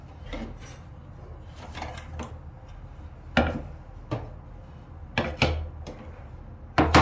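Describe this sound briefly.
Ceramic bowls and small side-dish plates being set down one after another on a low table.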